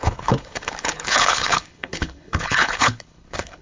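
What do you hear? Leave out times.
Foil trading-card pack wrappers being torn open and crinkled by hand, in repeated bursts of tearing and rustling. Quieter handling of the cards follows.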